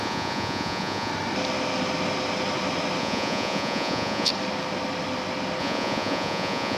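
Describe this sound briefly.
Jeweller's bench work.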